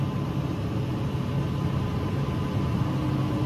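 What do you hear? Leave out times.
Tractor engine running steadily under load, heard from inside the cab, growing slowly louder.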